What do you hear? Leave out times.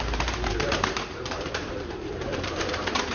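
A flock of domestic pigeons flapping their wings in a rapid, continuous clatter, with cooing.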